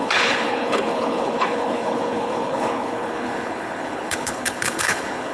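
SMAW (stick) electrode being struck on a steel plate from an AC welding machine, over a steady hum: a few isolated snaps, then a quick run of sharp crackles about a second before the end as the arc catches. This is the test strike showing that current is passing through the electrode and the machine is connected.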